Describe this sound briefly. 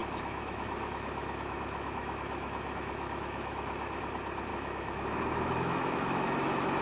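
Single-engine light aircraft's piston engine and propeller idling as the plane taxis, heard from inside the cockpit.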